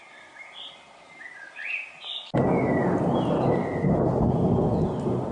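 Male common chaffinch chirping in short notes. About two and a half seconds in, a loud roll of thunder cuts in suddenly and rumbles on, swelling about a second and a half later and covering the bird.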